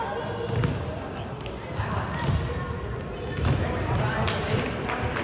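Futsal ball thudding on a wooden sports-hall floor and being kicked several times during play, amid players' and coaches' shouting voices.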